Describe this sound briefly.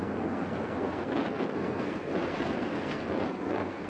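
Wind buffeting the microphone of a camera on a motorcycle riding at a steady speed, a constant rush with brief gusts, with the bike's engine and road noise blended underneath.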